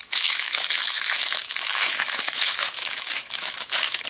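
Foil wrapper of a 2018 Topps Chrome baseball card pack crinkling and crackling loudly as it is opened by hand, easing off near the end.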